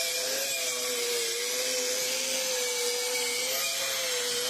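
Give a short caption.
Bosch angle grinder with a wire brush running steadily, scouring slag off a weld seam, a steady whine over a dense scratching hiss.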